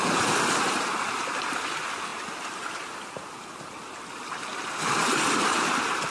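Ocean surf: waves washing in, swelling once about half a second in and again near the end.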